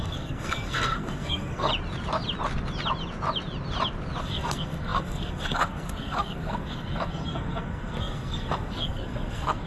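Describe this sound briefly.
Chickens clucking in short, repeated notes, over a steady chorus of high, quick chirps from small birds.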